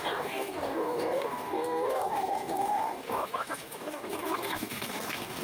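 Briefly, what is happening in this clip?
A flock of Kadaknath chickens clucking and calling, many birds overlapping without a break.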